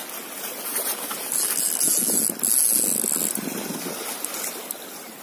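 Spinning reel being cranked against a hooked fish, its gears whirring, under a steady rush of wind and water.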